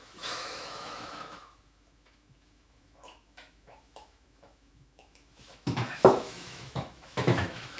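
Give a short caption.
A person breathing heavily.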